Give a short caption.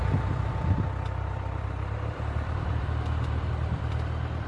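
Tractor engine running as the tractor carries a mounted Vicon fertiliser spreader away across a field. Its steady low hum fades as it moves off.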